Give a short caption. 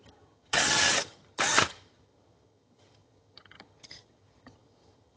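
Cordless drill boring holes into a wooden miter-box fence.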